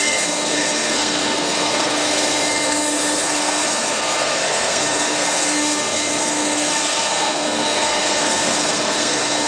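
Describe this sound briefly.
CNC router spindle carving a marble slab, a loud steady grinding of the cutter on stone with a constant high spindle whine.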